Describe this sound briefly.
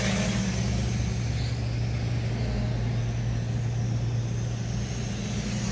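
MJX X600 hexacopter's propellers whirring in flight.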